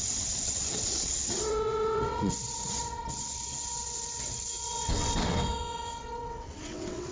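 Trolleybus compressed-air system hissing loudly in several long blasts of released air. A steady tone sounds alongside from about one and a half seconds in, for several seconds.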